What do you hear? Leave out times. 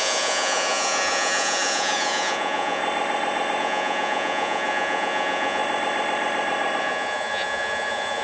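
The hydraulic pumps and motors of 1/14-scale RC construction machines, chiefly a wheeled RC excavator, run with a steady whining hum made of several tones.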